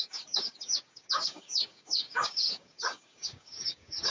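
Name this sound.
bird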